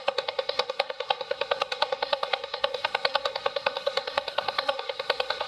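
Handheld RF radiation meter's audio output sounding a WiFi network's signal as a rapid, even ticking buzz of about ten pulses a second, the rhythm of a WiFi access point's beacon.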